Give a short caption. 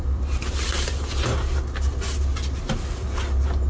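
Pages of a spiral-bound service manual being turned and handled: paper rustling with a few short knocks.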